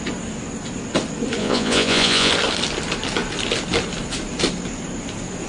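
Crinkly plastic packet rustling as a hand reaches into a bag of salt, loudest about one to two seconds in, with a few light clicks and taps of handling.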